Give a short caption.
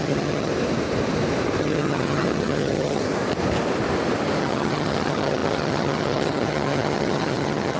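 Floodwater rushing and churning over a concrete river weir, a steady continuous noise of fast-moving water.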